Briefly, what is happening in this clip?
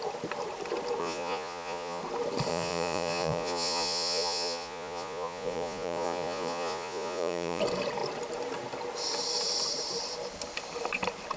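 Scuba regulator breathing heard underwater.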